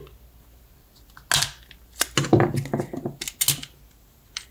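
Plastic shell of a Nissan Altima key fob being pried apart with a small flathead screwdriver: a sharp snap about one and a half seconds in as the clips let go, then a run of clicks and scraping as the two halves come apart.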